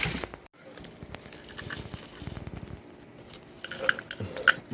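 A man drinking from a cup with faint gulping and swallowing sounds, after a rustle of handling that fades in the first half-second. Near the end comes a loud drawn-out vocal sound from him, its pitch rising then falling.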